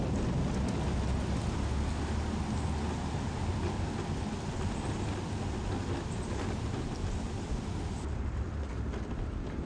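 Electric mobility scooter rolling along rough, cracked asphalt: a steady rumble from its small tyres and frame, with a louder bump near the end.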